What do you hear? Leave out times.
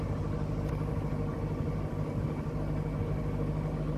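Narrowboat engine running steadily at cruising speed, an even low hum.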